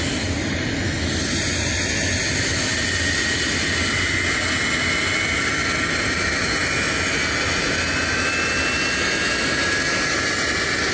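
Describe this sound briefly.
Lockheed C-130 Hercules' four turboprop engines running: a steady engine roar with a high whine that slowly rises in pitch.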